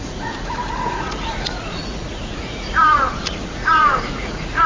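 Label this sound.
crow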